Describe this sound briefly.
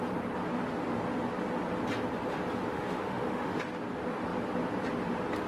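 A steady machine hum with several fixed tones, with a few faint clicks now and then.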